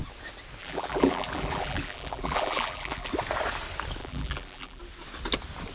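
Water splashing as a hooked bass thrashes at the surface and is scooped into a landing net, loudest from about a half to three and a half seconds in, with wind on the microphone.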